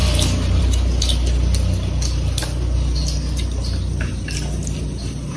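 A person eating rice from a bowl with chopsticks: soft chewing and scattered small clicks of the chopsticks against the bowl, over a steady low hum.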